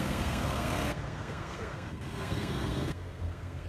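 City street traffic with motor scooters running by and voices mixed in, made of short clips that change abruptly about once a second.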